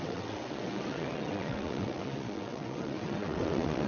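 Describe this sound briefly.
Ocean surf breaking and washing up a wide sandy beach, a steady rush of waves.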